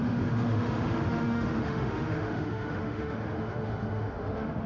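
A pack of racing outboard motors on small racing boats running at full speed together, a loud layered engine drone of several pitches that eases slightly lower as the boats go by.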